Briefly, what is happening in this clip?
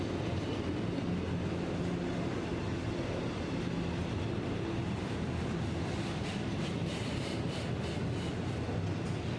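Container freight train's wagons rolling past, a steady loud rumble and rattle of steel wheels on the rails.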